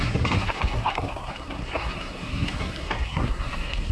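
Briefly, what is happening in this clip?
YT Capra enduro mountain bike descending a dirt trail: constant tyre rumble over dirt and loose stones, with many short knocks and rattles from the bike.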